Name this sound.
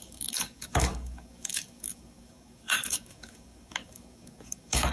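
peeling film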